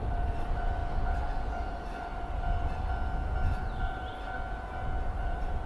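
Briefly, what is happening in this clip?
Electric commuter train running at a station platform.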